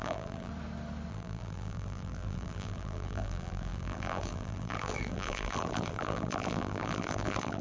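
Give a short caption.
Crawler excavator's diesel engine running steadily under load as the bucket digs and scrapes dry soil.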